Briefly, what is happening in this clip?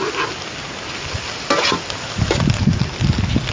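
Goat blood and herbs frying in a large metal pan: a steady sizzle.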